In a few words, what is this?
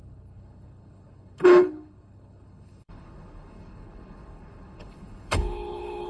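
car horn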